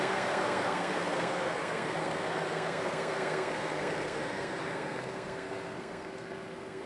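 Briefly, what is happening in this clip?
Mazak Quick Turn Nexus 200 CNC lathe spindle spinning its three-jaw chuck with no cutting: a steady mechanical whir carrying a few steady tones, which shift a couple of times.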